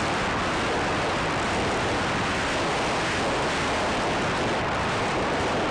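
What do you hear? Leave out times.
Loud, steady rush of wind over the microphone of a camera mounted on a small plane in flight, mixed with the plane's engine and propeller noise.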